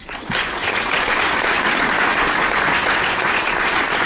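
Crowd applause, many hands clapping in a dense steady patter that fades in over about the first second.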